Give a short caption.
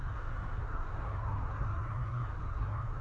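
Steady low rumble of a car heard from inside its cabin as it creeps forward in slow traffic, with no sharp events.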